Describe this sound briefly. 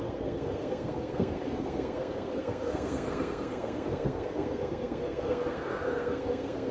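Freight cars rolling across a railway overpass.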